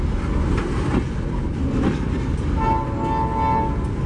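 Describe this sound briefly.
Freight train of covered hopper wagons rolling past close by: a steady low rumble of steel wheels running on the rails.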